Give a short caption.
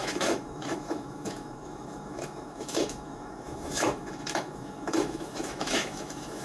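A cat scratching, clawing and biting at a cardboard box to get at the cat food inside, making irregular crackling, tearing clicks with a few sharp snaps.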